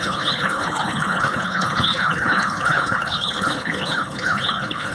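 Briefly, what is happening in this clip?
A flock of crows cawing, many calls overlapping without a break, with rain falling.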